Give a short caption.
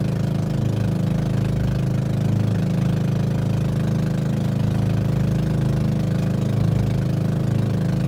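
Small fishing boat's engine running steadily at a constant speed.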